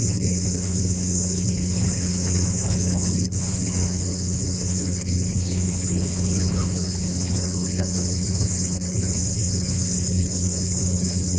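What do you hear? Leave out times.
Steady high chirring of insects in the shoreline scrub, over a steady low hum that holds the same pitch throughout.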